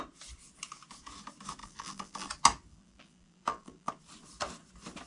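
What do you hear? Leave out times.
Screwdriver turning out the mounting screws of a plastic ceiling light fixture: a run of short scrapes and clicks.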